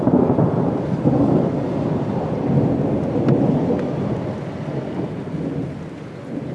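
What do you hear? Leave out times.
Thunder.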